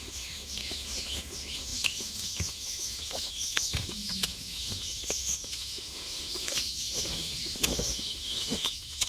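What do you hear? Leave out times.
Eating by hand: fingers squishing and mixing rice and liver on a banana leaf, and chewing, heard as scattered short clicks and wet smacks.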